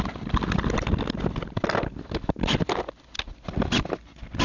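Irregular clicks, taps and scrapes of hand work: a plastic USB charger outlet being pushed into its wall box and fastened with a small cordless screwdriver.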